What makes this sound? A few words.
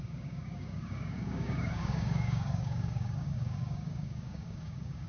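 vehicle engine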